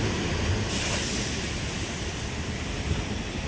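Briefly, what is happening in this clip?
Train running with a steady low rumble.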